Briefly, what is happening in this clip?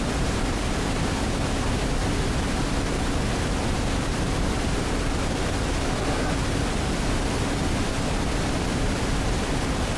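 Steady hiss of background noise, with a faint steady hum underneath.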